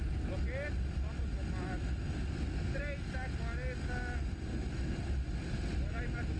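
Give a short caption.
Motorcycle ridden at highway speed: a steady, loud rumble of engine and wind noise on the mounted microphone, with a voice-like sound coming and going over it.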